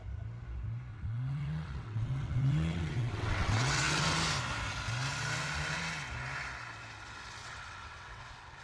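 Snowmobile engine revving up and down over and over, about once a second, as the sled churns through deep snow. It is loudest about four seconds in, with a burst of rushing noise, then fades as the sled rides away.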